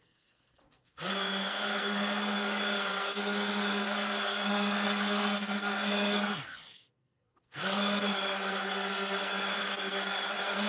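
DeWalt random orbital sander with a white pad running on a wooden board, working an oil finish into the wood: a steady motor whine. It starts about half a second in, runs for about five seconds, winds down in pitch and stops, then starts again and runs on.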